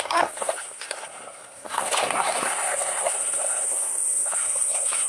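Water splashing and sloshing as a person gets into a river and moves about swimming. Scattered splashes come first, then a steadier wash of water noise with a high, steady drone that gets loud about one and a half seconds in.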